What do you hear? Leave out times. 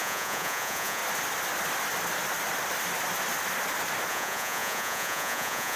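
A heavy hailstorm: hailstones and rain falling hard and steadily, a dense unbroken patter on the ground and surroundings.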